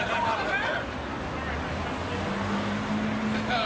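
City street sound: a steady low traffic rumble with a vehicle's even drone in the second half. Voices talk at the start and again near the end.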